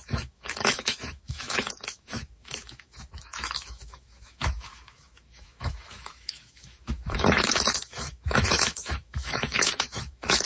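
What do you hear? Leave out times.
Hands squishing, poking and stretching slime.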